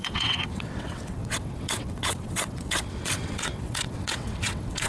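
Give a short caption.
Spice grinder twisted by hand to grind seasoning onto a raw steak.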